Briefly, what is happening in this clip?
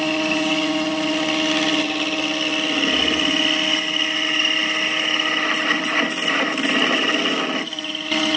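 Derbyshire Model A watchmaker's lathe running steadily with a motor whine while a carbide-insert tool cuts a steel part, the scratchy cutting noise coming and going.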